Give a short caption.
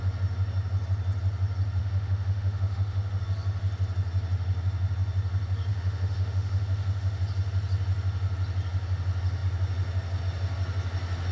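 Metre-gauge diesel locomotive's engine running at a steady, fast low throb as it hauls the express out of the station.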